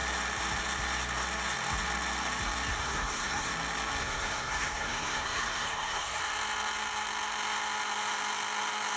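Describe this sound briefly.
Countertop electric blender running at speed, puréeing spinach with water in its glass jar.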